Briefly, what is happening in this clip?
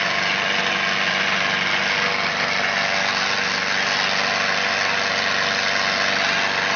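Sonalika DI 750 tractor's diesel engine running hard and steady under load as it pulls a double harrow, with crowd voices over it.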